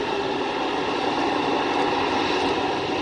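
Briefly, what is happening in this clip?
Krone BIG X 1180 forage harvester with its V12 engine running under load while chopping maize: a steady mechanical drone with several held tones over it.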